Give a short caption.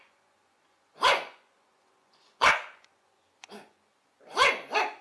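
Five-month-old pug puppy barking in short, single barks: two.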